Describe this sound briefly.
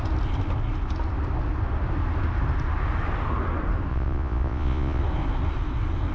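Steady wind rumble on the microphone while riding a road bike along a main road, with road traffic.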